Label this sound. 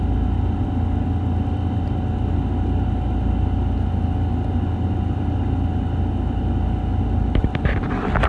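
laptop keyboard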